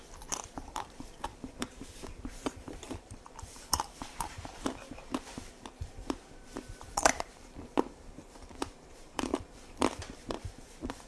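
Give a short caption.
Frozen chocolate figurines being bitten and chewed close to the microphone: a steady run of hard crunches and snaps.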